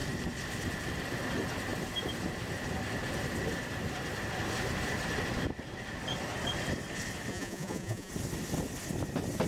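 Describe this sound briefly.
Saxon IV K narrow-gauge steam locomotive and its train running along the track.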